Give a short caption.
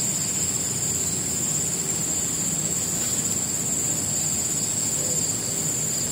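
Insects chirring in a steady, high-pitched drone.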